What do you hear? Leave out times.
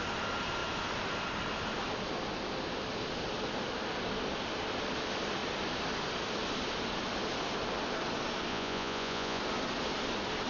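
Jet engines of a four-engine Boeing 747 climbing out after takeoff.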